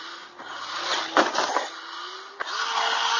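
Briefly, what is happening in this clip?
Traxxas short-course RC truck's motor revving up and down in repeated rising and falling glides, over gravelly crunching of tyres on dirt and sharp knocks as it lands from jumps.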